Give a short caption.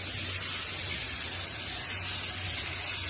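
Handheld shower sprayer spraying water onto a dog's wet coat: a steady hiss of running water.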